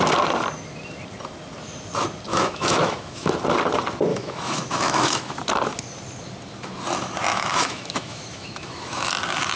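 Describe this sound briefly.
Knives cutting and scraping ash gourd, slicing off peel and flesh in irregular short scrapes and clicks.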